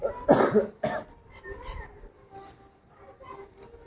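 A cough: two harsh bursts about half a second apart, shortly after the start, then only faint small sounds.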